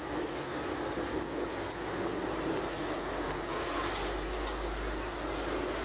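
Steady noise of rain and traffic on a wet road, with a few faint clicks about four and a half seconds in.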